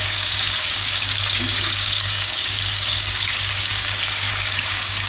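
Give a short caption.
Sea bass steaks sizzling as they shallow-fry in hot coconut oil.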